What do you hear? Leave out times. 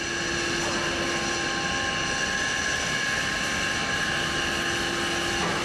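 CNC beam-processing machinery in a steel fabrication hall running with a steady mechanical drone carrying several high whining tones.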